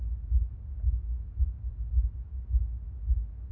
Pergola, Malvern, UK - Malvern, Worcestershire, UK
From an overnight recording using a very inexpensive contact microphone secured under the roof of my garden pergola. Directly above is a hen mallard incubating eggs. Very luckily the mic must be under her body registering the pulse. The planking is 10mm thick. Notice how quicly her heart changes pace. Strangely other sounds are picked up too. Possibly the wooden roof is acting as a diaphragm as well as a conductor. You may have to increase the volume to hear this recording well. I am hoping to record the eggs hatching later around 17th April.
England, United Kingdom, 1 April 2021